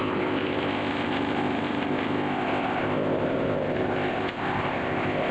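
Go-kart engines running, loud and steady, with a momentary drop about three-quarters of the way through.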